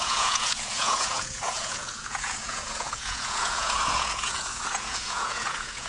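Hand trowels scraping and swishing across the surface of fresh, wet concrete as the slab is finished: a continuous scraping hiss that swells and fades with each stroke.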